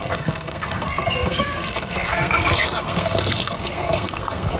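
Hand-cranked cast-iron meat grinder mincing raw meat: faint wet squelching as the meat is forced through the grinding plate, with light ticks from the turning mechanism.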